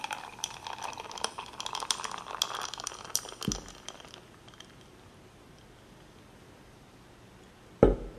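Beer being poured from a bottle into a glass, with the rising foam fizzing and crackling. It stops about four seconds in. A single thump comes about seven and a half seconds in.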